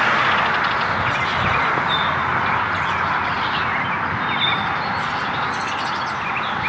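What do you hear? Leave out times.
Outdoor ambience of small birds chirping on and off over a steady background hiss.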